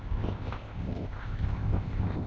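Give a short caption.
Wind buffeting the microphone and knobby tyres rumbling over a dirt trail on a fast mountain-bike descent, with frequent knocks and rattles from the bike over bumps and roots.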